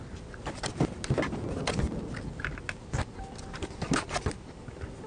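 Scattered light clicks and taps of a hand screwdriver and small screws being driven through a plastic hard-drive sled into the drive, irregularly spaced.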